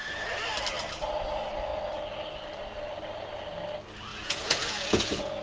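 Toy remote-control stunt car's electric motors whining: they wind up at the start, then run at a steady buzzy pitch. A few sharp knocks follow near the end.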